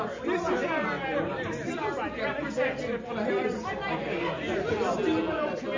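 Several men's voices talking over one another, a steady babble of pub chatter with no single clear speaker.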